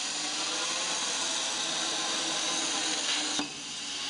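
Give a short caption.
Plasma cutting torch of a CNC pipe-cutting machine cutting through a steel pipe: a loud, steady hissing rush that starts suddenly.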